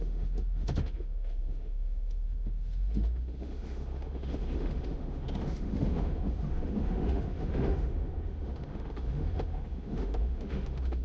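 Off-road vehicle driving over rough ground: a steady low rumble with scattered knocks and rattles.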